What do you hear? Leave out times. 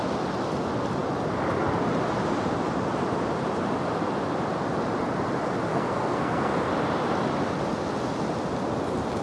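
Rough sea surf.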